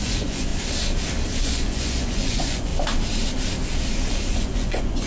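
Whiteboard eraser wiping across a whiteboard in repeated rubbing strokes, with two short sharp sounds about three and five seconds in.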